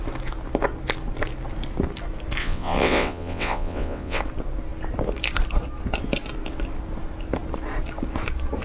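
Close-miked eating sounds of whipped-cream sponge cake: wet, sticky mouth clicks and smacks while chewing, with a louder, longer wet sound about two and a half seconds in as a forkful of cream is taken in.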